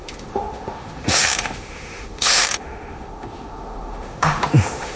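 A ratchet wrench cracking loose a car's oil drain plug: two short rasping bursts of ratcheting about a second apart, then a sharp click and a brief squeak near the end as the plug is worked out by hand.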